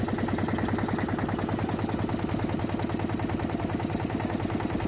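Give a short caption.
Motorboat engine running steadily under way, a loud, even, rapid chugging.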